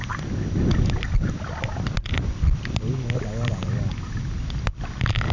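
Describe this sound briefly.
Muffled sound of a camera held underwater in shallow sea: a low rumble of moving water with frequent clicks and knocks.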